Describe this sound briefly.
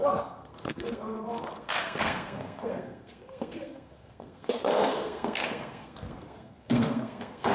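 Hard training sticks striking in stick-fighting sparring: about ten loud, sharp strikes at irregular intervals, several coming in quick pairs, as blows are exchanged.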